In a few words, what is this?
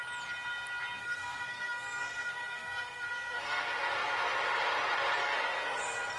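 train horn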